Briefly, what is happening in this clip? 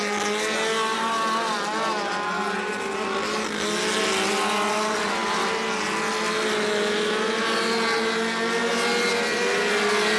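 Several dirt-track speedway race car engines running hard at high revs, their pitch wavering up and down continuously as they lap.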